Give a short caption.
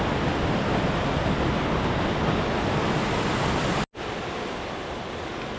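Mountain stream rushing down rocky cascades into pools.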